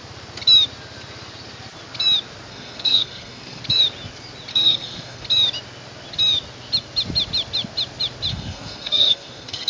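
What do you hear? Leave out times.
Scaly-breasted munia (Lonchura punctulata) calling.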